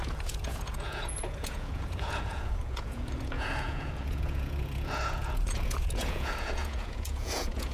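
Mountain bike ridden over rough, rooty and rocky singletrack: a steady low rumble with constant rattling and sharp clicks from the bike, and two harder knocks about half a second apart roughly two-thirds of the way through.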